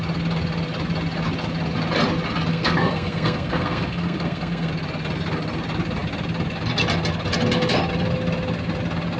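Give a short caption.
Heavy diesel engines of a Sumitomo excavator and a dump truck running steadily at the dig, a low even drone, with scattered knocks and clanks from the work.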